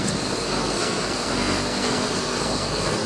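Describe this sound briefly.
Steady rushing, rumbling background noise.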